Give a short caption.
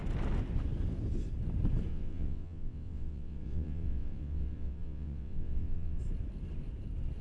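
Airflow buffeting the action camera's microphone during a tandem paraglider flight: a steady, low rumble of wind noise.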